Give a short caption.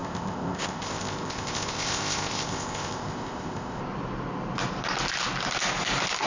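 Thin plastic shopping bag and the packet inside it crinkling as the packet is pulled out by hand.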